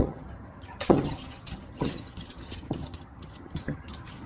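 A dog on a chain collar and leash moving about: five short sounds about a second apart, each falling in pitch, the second the loudest, with light metallic jingling.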